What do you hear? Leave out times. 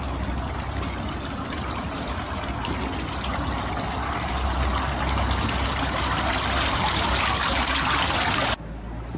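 Steady rushing outdoor street noise of traffic on a wet road.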